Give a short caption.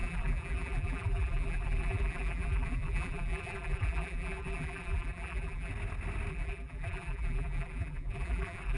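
Wind rushing over the microphone at road speed, over the steady running of the BMW R1200GS's boxer twin and tyre roar.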